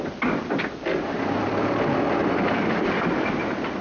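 Early open automobile's engine running with a rattling, clattering chug, a few sharp pops in the first second, then a steady run that eases off near the end.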